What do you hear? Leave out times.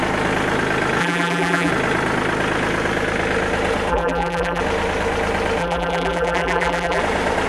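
Yanmar CT226 full-crawler tractor's diesel engine idling steadily, heard from inside the cab.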